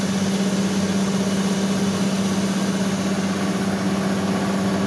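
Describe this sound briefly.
A heavy machine tool machining a large rotating steel shaft under flowing coolant. It makes a steady low hum over an even hiss that does not change.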